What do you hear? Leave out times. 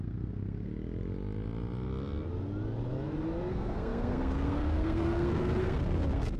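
2004 Suzuki GSX-R600's inline-four engine under way, with wind rushing over the helmet microphone. It runs steadily.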